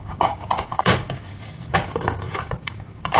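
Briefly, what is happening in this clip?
A blade cutting out the wall of a small plastic box.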